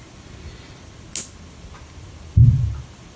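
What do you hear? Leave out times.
A single sharp click of a small push-button switch on the light controller, switching the model plane's LED lights on.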